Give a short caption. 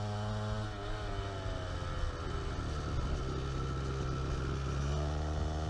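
50cc two-stroke pocket bike engine on a motorized bicycle running at steady cruising revs.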